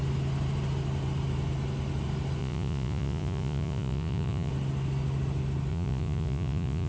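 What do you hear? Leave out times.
Helicopter engine and rotor noise heard inside the cabin in flight: a loud, steady drone with a strong low hum.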